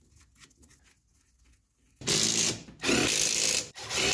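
Power driver running in short bursts, spinning on the half-inch nuts that hold a brake master cylinder to its booster. Faint clicks come first, then three bursts begin about two seconds in, with short pauses between them.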